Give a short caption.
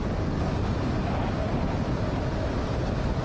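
Motorbike riding at a steady speed, with heavy wind rush on the microphone over the low, steady drone of the engine.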